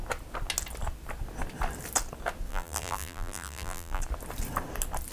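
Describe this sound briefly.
Close-miked wet chewing and lip-smacking of a mouthful of rice and curry, with many quick clicks throughout.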